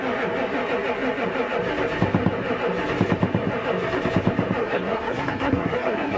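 Ford diesel truck engine cranking on the starter in a cold start after its glow plugs have preheated, with the throttle held halfway. Uneven knocking firing comes in about one and a half seconds in as the engine begins to catch.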